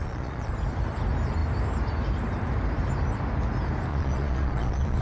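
Steady outdoor rumble and hiss, heaviest in the low end, slowly growing a little louder.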